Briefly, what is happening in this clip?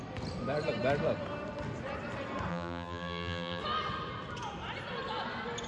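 Basketball being dribbled on a hardwood gym court during play, with players and spectators calling out in the hall.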